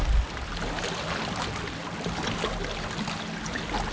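Small waves lapping and splashing against the hull of a drifting fishing boat, a steady wash of water sound, with a brief low rumble at the very start.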